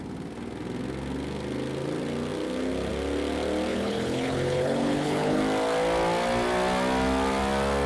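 2023 Honda XL 750 Transalp's parallel-twin engine, fitted with a Dominator aftermarket exhaust, on a full-throttle dyno run: the revs climb steadily and the exhaust grows louder for about nine seconds, then the throttle shuts off near the end.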